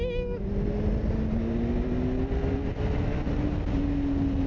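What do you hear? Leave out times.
Kawasaki Z800 inline-four engine pulling steadily in gear.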